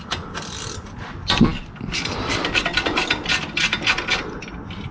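Hand ratchet wrench clicking in quick runs as small bolts are worked loose from the transfer-case cage. There is a single sharp knock about one and a half seconds in.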